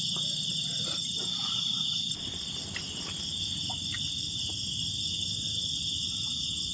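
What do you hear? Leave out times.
Night insect chorus: a steady high-pitched buzz with a faster pulsing trill above it, running on unbroken. Faint scattered clicks sound now and then beneath it.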